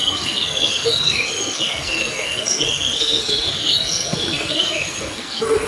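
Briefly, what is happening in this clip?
Songbirds chirping and singing, many short calls and trills overlapping throughout, over a steady background hiss.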